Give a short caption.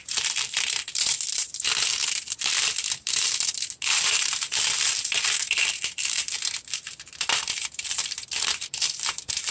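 A sculpted face of hardened modelling clay cracking and crunching as fingers press and squeeze it: a dense, irregular crackle that comes in quick bursts.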